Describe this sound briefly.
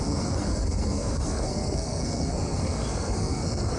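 Wind buffeting the phone's microphone, an uneven low rumble, with faint chirps now and then.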